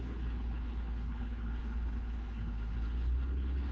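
Engine of a log-laden cargo truck running steadily, a deep low drone with a steady hum above it.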